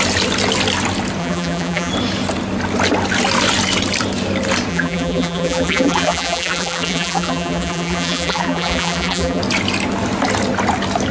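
Bathwater splashing and dribbling in a plastic tub as a baby chimpanzee is washed by hand: many small, faint splashes.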